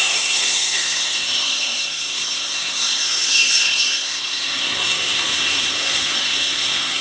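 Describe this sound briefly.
A woodworking power tool working wood.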